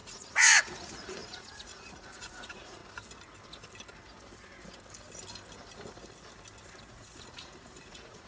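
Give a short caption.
House crows cawing.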